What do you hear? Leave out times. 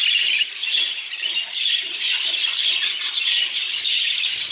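A flock of budgerigars chattering and warbling continuously, a dense mix of chirps and squawks, with occasional wing flutters as birds shift around the cage.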